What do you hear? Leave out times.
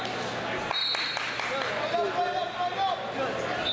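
Many voices talking and calling out at once, echoing in a crowded gymnasium during a wrestling match. Short, high, single-pitch whistle blasts cut through several times.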